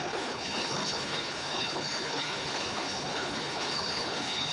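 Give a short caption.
Passenger express train running at speed, heard from a coach window: wheels clattering over the rail joints.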